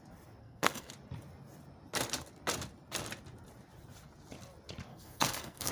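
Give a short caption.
Cheap box fan being slammed onto the ground and stomped: about a dozen sharp cracks and crunches of its plastic housing and thin metal grille, spaced irregularly with pauses between.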